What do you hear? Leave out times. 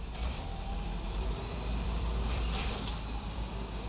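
LAZ A183D1 city bus's diesel engine rumbling steadily under light rattles of the bus body.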